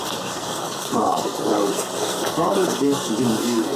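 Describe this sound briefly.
A man's muffled humming and murmuring with his mouth full while eating cut fruit by hand, over a low steady hiss.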